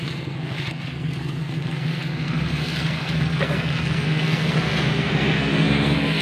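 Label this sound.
car engine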